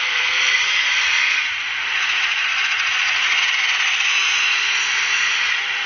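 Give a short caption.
Mini moto engine running at high revs, its pitch rising and falling again and again as the throttle comes off and back on, under a steady hiss.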